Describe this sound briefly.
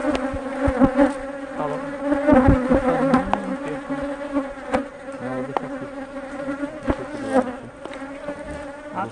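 Honeybees buzzing around an open brood frame in a steady hum, with scattered sharp clicks and knocks from the knife and hands working the wooden frame.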